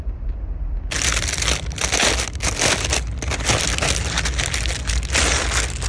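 Clear plastic polybag crinkling as a handbag is unwrapped and pulled out of it. The crinkling starts about half a second in and stops about five and a half seconds in, with a couple of brief crackles near the end.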